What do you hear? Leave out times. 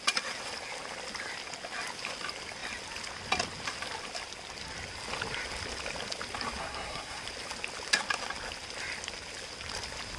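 Thick red chili fish-head curry boiling in a pot, the gravy bubbling with scattered irregular pops and plops over a steady high hiss, as it reduces and thickens.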